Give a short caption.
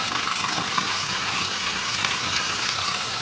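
A Land Rover Series off-roader's engine idling steadily.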